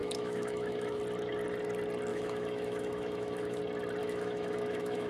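Aquarium air pump humming steadily while air bubbles up through the water from a sponge filter.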